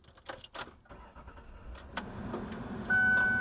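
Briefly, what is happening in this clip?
Keys and small clicks and rustles inside a car's cabin.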